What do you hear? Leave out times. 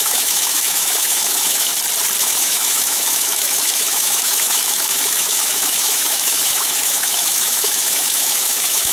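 Water from a paludarium's artificial-rock waterfall running down over the rock and splashing into the pool below: a steady trickling and splashing.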